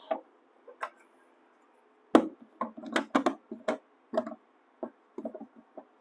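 Clacks and knocks of hard plastic parts being handled and set down on the body of a WEN 6524 oscillating belt and spindle sander, with the machine switched off. A sharp knock comes about two seconds in, then a quick run of clacks, and a few more near the end.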